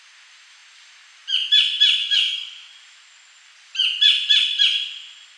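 Collared kingfisher calling: two loud phrases of about four notes each, about three notes a second, every note dropping in pitch.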